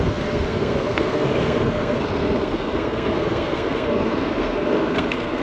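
Wind rumbling on the microphone while riding a bicycle, a steady low noise with a few faint clicks.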